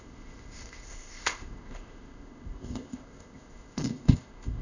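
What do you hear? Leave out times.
Trading cards in hard plastic holders being handled.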